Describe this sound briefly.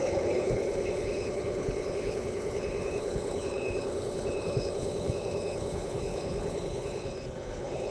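Radio-controlled dump truck running as it drives on dirt: a steady motor sound that dips and changes pitch a few times with the throttle.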